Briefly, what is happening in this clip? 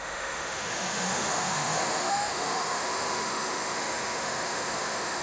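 Electric pressure washer spraying through a 40-degree nozzle.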